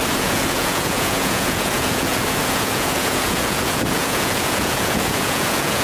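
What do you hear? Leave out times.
A steady, even hiss of outdoor background noise.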